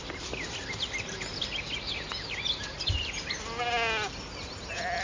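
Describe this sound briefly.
Gotland sheep bleating.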